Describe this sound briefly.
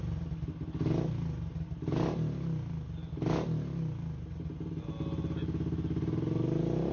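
Yamaha Sniper 150's single-cylinder four-stroke engine, breathing through an open aftermarket exhaust, running just after starting.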